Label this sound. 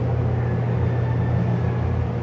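lathe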